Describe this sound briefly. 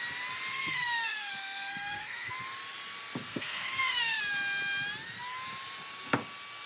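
Handheld trim router running at high speed, its whine dipping in pitch each time the bit bites into the wood and rising again as the load eases, while it cuts a slot into a wooden beam. A few sharp knocks stand out above the whine.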